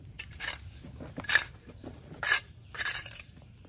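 Small metal garden trowel scraping and scooping crumbly compost across a concrete floor, about five rasping strokes roughly a second apart.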